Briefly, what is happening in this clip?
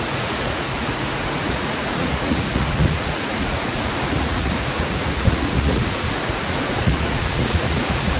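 Steady rushing of a waterfall, water pouring down a rock face in an even hiss.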